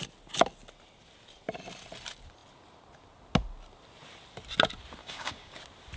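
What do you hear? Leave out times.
Fixed-blade bushcraft knife shaving thin curls off a wooden stick to make a feather stick: a long run of quick, irregular scraping strokes.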